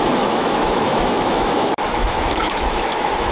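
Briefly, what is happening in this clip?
Water sloshing and splashing as a hand washes wild mushrooms in a clay pot of water.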